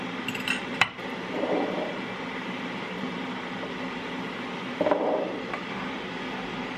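Mugs and crockery clinking and knocking as tea is made, with a sharp clink about half a second in and a couple of duller rattles later, over a steady hiss.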